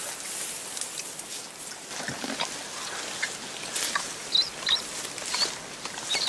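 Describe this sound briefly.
Scattered snaps and crackles of vegetation in the forest.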